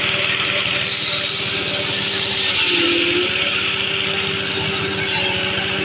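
Forage chopper powered by a small red stationary diesel engine, running steadily while leafy branches are fed into it and shredded: a continuous chopping and shredding noise over the engine's fast, even beat.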